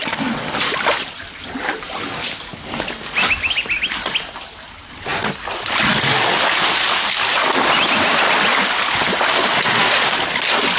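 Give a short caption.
Dense bamboo and undergrowth rustling and snapping as elephants push through a thicket.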